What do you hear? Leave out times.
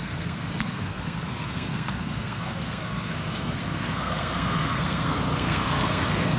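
Steady outdoor background noise, a low rumble with hiss.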